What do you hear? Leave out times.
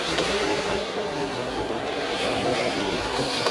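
Surf breaking and washing onto the beach, with wind buffeting the microphone.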